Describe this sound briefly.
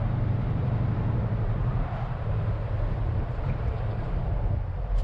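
Semi truck's diesel engine droning steadily, heard inside the cab while driving.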